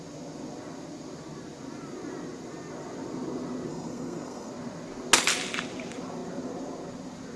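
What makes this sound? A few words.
rifle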